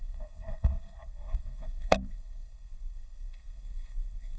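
Muffled sound from a GoPro in its waterproof housing held underwater in shallow water: a steady low rumble with a handful of knocks and bumps in the first two seconds, the loudest a little after two seconds.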